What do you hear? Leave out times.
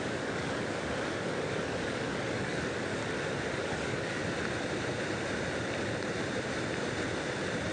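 Barron Falls in full flood: a torrent of floodwater pouring over rocks and down the falls, a loud, steady rush.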